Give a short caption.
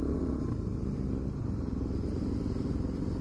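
Suzuki DR-Z400SM supermoto's single-cylinder four-stroke engine running under way.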